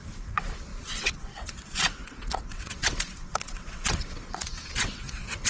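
Small fixed-blade neck knife carving a fresh green stick: a string of short, crisp cuts as the blade slices into the wood, about one or two a second, some sharper than others.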